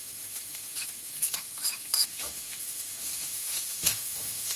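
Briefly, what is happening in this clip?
Bacon sizzling in oil in a frying pan, a wooden spatula stirring it and knocking against the pan in many short clicks. Later, thawed udon noodles are stir-fried with the bacon, the spatula scraping and tapping the pan over the sizzle.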